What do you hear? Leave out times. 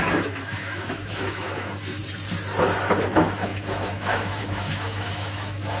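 Water running steadily with a low hum underneath, and a few knocks and clatters.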